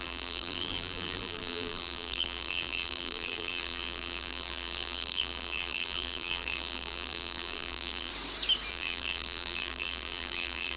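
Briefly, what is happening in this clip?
Night bush chorus: insects chirring steadily on one high note.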